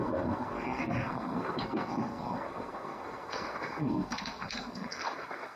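Indistinct, muffled voices in the background, with a quick run of sharp clicks about three to four and a half seconds in.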